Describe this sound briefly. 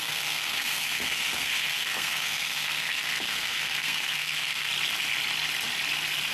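Chicken pieces sautéing in hot oil in a frying pan: a steady sizzle with small crackles, stirred now and then with a wooden spoon.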